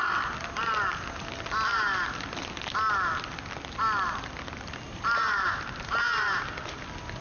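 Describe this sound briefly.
A bird calling over and over.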